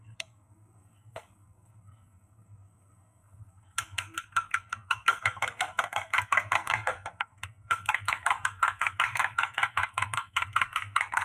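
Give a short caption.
Beaten eggs whisked in a bowl with rapid, even strokes, in two spells with a short break between them.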